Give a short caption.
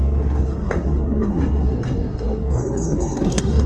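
Footsteps with scattered light clicks over a steady low rumble.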